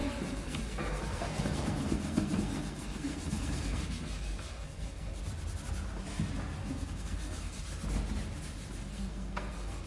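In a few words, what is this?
cello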